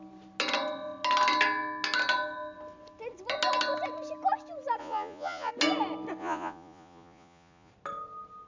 Wyspa Sobieszewska, Gdańsk, Poland - Wyspa Gra !
Nagranie zrealizowane przez Kamilę Staśko-Mazur podczas warsztatów w Szkole nr.25. Projekt Ucho w Wodzie
2 October 2015